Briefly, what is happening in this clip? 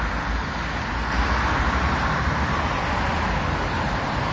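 Road traffic on a wide city street.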